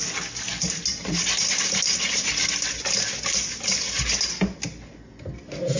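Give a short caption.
Hands rubbing raw shell-on shrimp in a stainless steel bowl, with irregular wet squishes and clicks of shells against the metal.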